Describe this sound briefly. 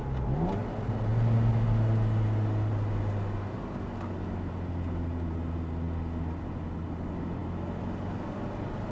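Opel Speedster Turbo's mid-mounted turbocharged four-cylinder engine running on a twisting mountain road, heard close from behind the open cockpit's seats. The engine speed rises and falls several times.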